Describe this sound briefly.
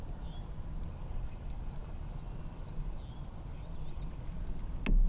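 Low, unsteady rumble of open-water ambience around a fishing kayak.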